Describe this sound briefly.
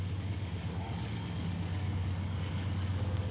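Diesel locomotive engines running with a steady, loud low drone, mixed with passing road traffic.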